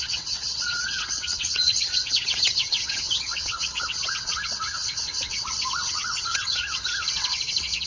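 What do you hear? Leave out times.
Forest ambience.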